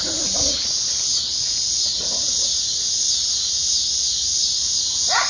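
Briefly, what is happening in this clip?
A steady high-pitched chorus of evening insects with a regular pulsing rhythm. Over it, border collies bark a few times in short single calls while playing.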